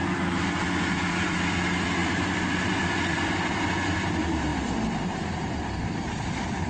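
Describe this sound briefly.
Maxxi Bimo Evo Xtreme tracked rice combine harvester running steadily under load while harvesting, its engine note mixed with the clatter of the cutter and threshing machinery.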